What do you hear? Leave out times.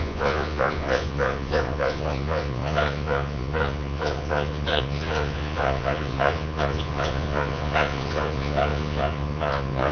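Meerkats calling.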